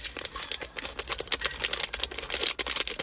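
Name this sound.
plastic packet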